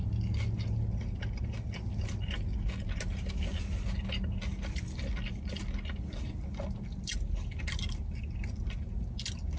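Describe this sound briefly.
Close-up chewing and biting of a double cheeseburger, with many quick wet mouth clicks and some crunching throughout, over a steady low rumble.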